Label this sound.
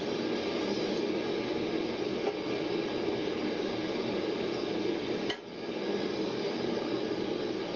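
anvil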